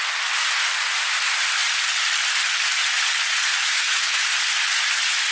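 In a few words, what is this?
river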